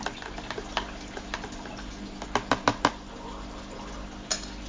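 A thin stick clicking against the sides of a plastic tub while stirring powder into water, with a few sharp clicks, a quick run of four around the middle and one more near the end. A steady low hum from the running aquarium pump sits under it.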